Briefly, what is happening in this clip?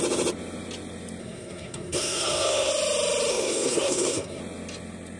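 Power drill spinning an 11/16 socket to run down the nuts on a traction spring's clamp bolts. It runs in two bursts.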